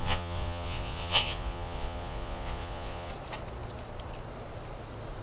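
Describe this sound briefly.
Knife and fork clicking and scraping on a plate while cutting meat.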